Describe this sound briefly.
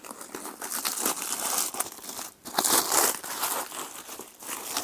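Rustling and crinkling in uneven bursts as an Esquire Speedy-style handbag is handled and opened.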